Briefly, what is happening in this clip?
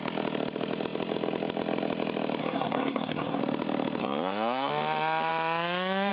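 Large two-stroke chainsaw cutting into a big tree trunk at full throttle. The engine note sags and revs back up several times as the cut is worked.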